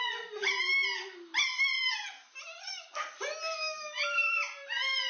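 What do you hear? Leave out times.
A dog howling in long, drawn-out notes that slowly fall in pitch, with short, wavering wails repeated over them.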